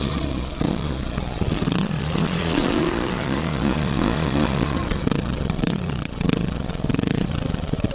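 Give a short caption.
Dirt bike engine being ridden, its pitch climbing and dropping again and again as the throttle opens and closes.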